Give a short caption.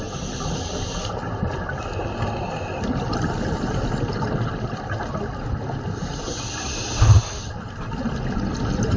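Scuba regulator breathing and bubbles picked up by an underwater camera.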